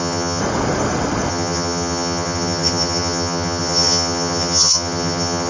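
Semiautomatic (spring-assisted) folding pocket knife being opened: a faint click about three seconds in, then a sharp double snap near the end as the blade springs out and locks open.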